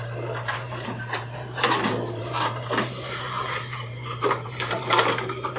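JCB 3DX backhoe loader's diesel engine running steadily, under irregular knocks and clatter of soil and clods falling from the backhoe bucket and the bucket working the dirt heap.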